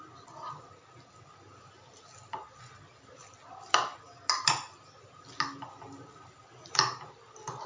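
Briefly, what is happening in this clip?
Metal spoon mixing rice and vegetables in a glass bowl, clinking sharply against the glass a dozen or so times at irregular moments, with quieter stirring noise in between.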